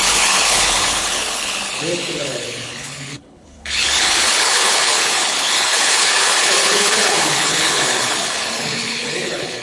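Loud electric motor whirring, switched on suddenly. It cuts out about three seconds in and spins up again half a second later. Voices talk beneath it.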